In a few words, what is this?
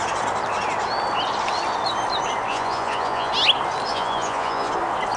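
songbird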